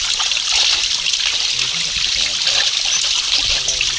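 Many netted fish thrashing and splashing in shallow water, a continuous patter of small splashes as they crowd together, with water splashing from plastic baskets scooping them out.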